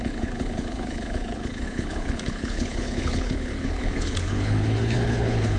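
Sherco 300 SE Factory two-stroke enduro motorcycle engine running at low trail revs, picking up a little past halfway and then easing off.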